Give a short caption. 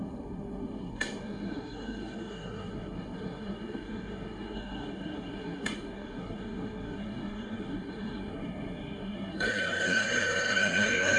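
Simulated electric-motor whine of an augmented-reality motorized gyroscope model, played through a phone's speaker: a steady hum of several fixed pitches.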